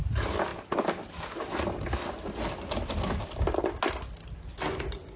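Irregular knocking and clattering of objects being handled, with a few sharp clicks; it stops abruptly near the end.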